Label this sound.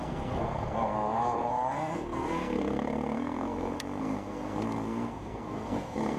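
dirt bike engine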